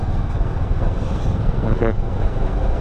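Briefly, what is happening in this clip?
Motorcycle engine running at low speed on a dirt lane, its note stepping up and down as the throttle opens and closes.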